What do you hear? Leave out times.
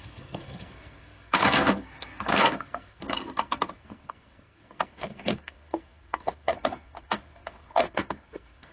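Pull-cord manual food chopper mincing garlic cloves.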